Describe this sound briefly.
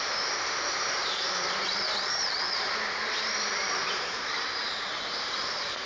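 Electric RC drift car's motor whining in repeated high sweeps that rise and fall as the throttle is worked, over a steady hiss of its hard tyres sliding on smooth concrete.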